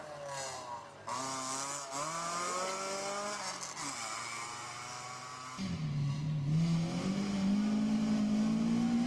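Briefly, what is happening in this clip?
FSO Polonez Caro rally car driven hard, its engine revving with the pitch rising and falling through gear changes and corners.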